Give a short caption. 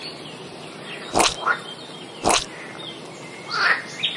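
Birds chirping in the background.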